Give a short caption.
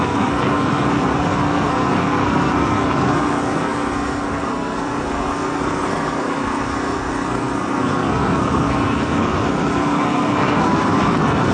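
Suzuki DR650's single-cylinder engine running at a steady cruise, under loud rushing wind noise around the rider. The wind is what the rider can 'really hear'.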